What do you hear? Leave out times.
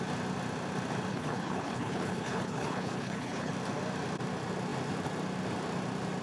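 An engine idling steadily: a constant, unbroken drone with a low hum under it.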